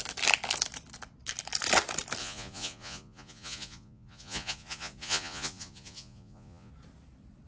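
Foil wrapper of a Bowman Chrome baseball card pack crinkling and tearing as it is pulled open by hand, in bursts of crackling. The crackling thins out over the last two seconds.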